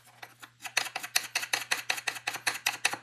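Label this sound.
sharpening plate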